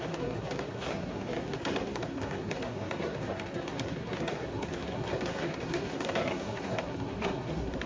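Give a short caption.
Heavy rain pouring down in a dense, steady hiss.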